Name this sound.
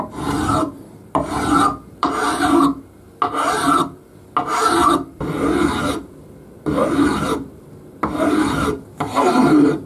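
hand file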